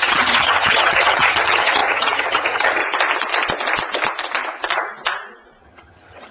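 Congregation applauding, with many people clapping at once, stopping fairly suddenly about four and a half seconds in.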